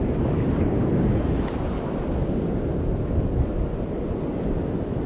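Ocean surf breaking and washing up the sand, with wind blowing across the microphone: a steady, unbroken rush of noise.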